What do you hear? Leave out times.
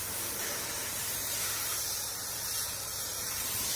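Pressure washer wand spraying a steady hissing stream of water against a house wall while rinsing it, with a steady low hum underneath.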